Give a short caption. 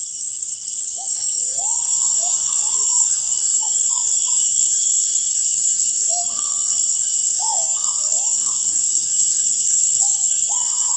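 Jungle ambience: a steady high-pitched insect chorus, with a bird calling in three runs of short rising notes.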